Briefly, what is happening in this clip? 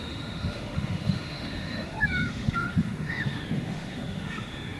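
RC model floatplane's motor and propeller droning steadily overhead, its pitch shifting slightly as it passes.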